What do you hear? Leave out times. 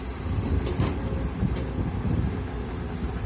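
Komatsu PC200 hydraulic excavator's diesel engine running with a steady low rumble as the bucket digs into wet soil. A few knocks break through.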